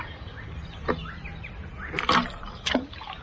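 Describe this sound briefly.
Canoe paddling on a river.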